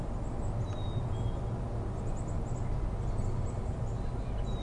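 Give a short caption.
Steady low background hum with faint, scattered bird chirps.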